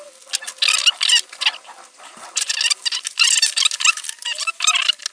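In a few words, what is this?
plastic parts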